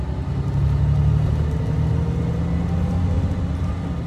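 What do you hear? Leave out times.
A coach's diesel engine and road noise heard from inside the passenger cabin.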